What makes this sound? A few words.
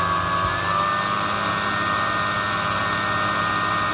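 ducted fan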